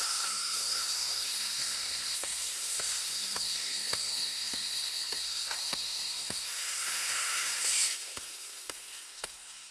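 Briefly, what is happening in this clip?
Electric angle grinder running loud and grinding steel rebar brackets.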